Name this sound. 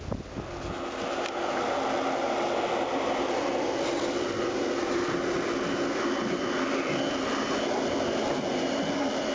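ship machinery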